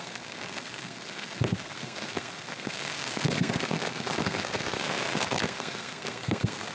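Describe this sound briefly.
Irregular clicks and taps of a computer mouse and keyboard, some sharp and loud, spaced unevenly.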